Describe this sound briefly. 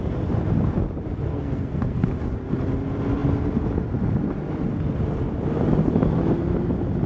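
Snowmobile engine running at speed, its pitch slowly rising and falling with the throttle, with wind buffeting the microphone.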